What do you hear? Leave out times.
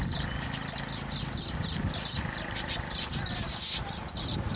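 Weaverbirds chirping at their hanging woven nests.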